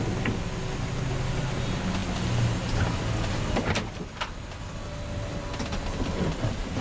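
Coach heard from inside its cab, driving in heavy rain: the engine's steady low drone under the hiss of tyres on the wet road and rain on the vehicle, with a few sharp knocks.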